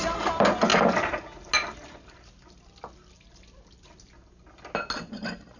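Dishes and utensils knocking and clinking while being washed at a kitchen sink: several clatters in the first two seconds, a single knock about three seconds in, and another cluster about five seconds in.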